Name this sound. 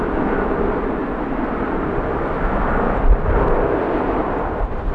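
jet engine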